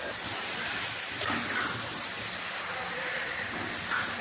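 Chicken and masala sizzling in a steel pan as a metal spoon stirs them, with a few sharp clinks and scrapes of the spoon against the pan, the loudest about one and a half seconds in.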